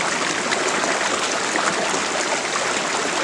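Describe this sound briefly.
Shallow creek water rushing and rippling over a stony bed, a steady unbroken sound with no pauses or separate events.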